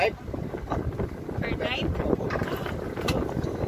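Wind buffeting the microphone aboard a small open boat, an uneven low rumble throughout, with brief snatches of voices about two seconds in.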